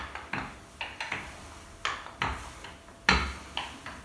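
Wooden rolling pin rolling out yeast dough on a floured countertop: a run of irregular knocks and clicks, roughly two a second, as it is pushed back and forth, the strongest near the end.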